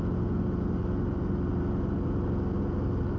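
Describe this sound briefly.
Robinson R22 helicopter in flight: its piston engine and two-blade main rotor give a steady drone that holds the same pitch and level throughout.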